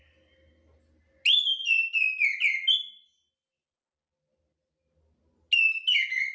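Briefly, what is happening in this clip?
Chestnut-capped thrush (anis kembang) singing: four short, loud phrases of rich whistled notes that glide up and down.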